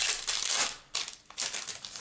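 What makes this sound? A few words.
foil wrapper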